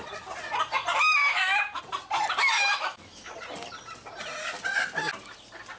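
Ornamental chickens clucking, with a rooster crowing about a second in and a shorter call soon after. The calls are quieter in the second half.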